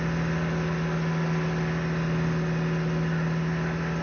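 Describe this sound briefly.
Fishing boat's engine running at a steady speed, heard from on board.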